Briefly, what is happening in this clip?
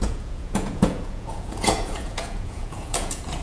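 Small cardboard parts box and its hardware being handled on a workbench: irregular clicks, knocks and light rustles as the box is opened and parts shift inside.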